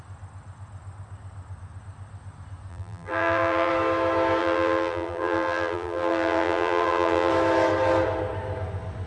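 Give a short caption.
An Amtrak GE P42DC diesel locomotive's air horn sounds for a grade crossing.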